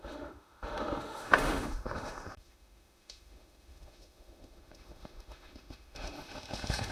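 Downhill mountain bikes passing close on a dirt trail: tyres skidding on soil and stones, with the bike rattling and a sharp knock about one and a half seconds in. A second bike comes through near the end.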